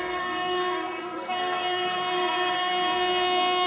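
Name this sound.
train horn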